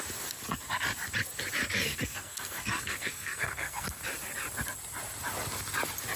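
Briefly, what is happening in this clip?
A dog panting, with grass rustling and crackling as it runs and rolls on its back in tall grass.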